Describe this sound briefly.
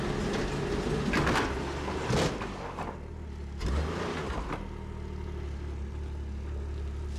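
Ski-Doo snowmobile's liquid-cooled three-cylinder engine running at a warm-up idle, with repeated short bursts of throttle over the first two-thirds.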